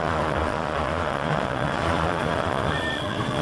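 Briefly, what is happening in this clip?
CNC router spindle milling a clamped metal block: a loud, steady cutting noise over the running spindle and machine.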